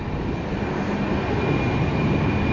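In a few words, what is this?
jet airliner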